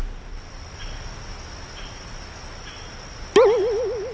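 Insects chirring steadily in a forest, with a few faint short chirps. About three and a half seconds in, a loud wavering tone starts with a click, wobbles quickly up and down in pitch for about a second and fades away.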